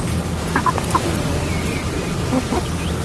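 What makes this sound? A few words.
chicken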